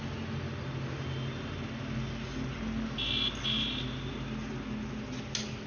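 Steady hum of a running engine or motor, with a brief high tone about halfway through.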